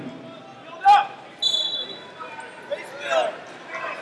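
Scattered voices calling out in a large echoing hall, with one sharp loud thump about a second in and a brief high steady tone a little after.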